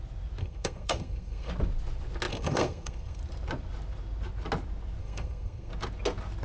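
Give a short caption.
Scattered plastic clicks and knocks as a car's air-box lid and intake tube are unclipped and lifted off.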